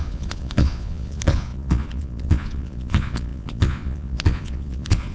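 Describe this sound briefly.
Wood campfire crackling.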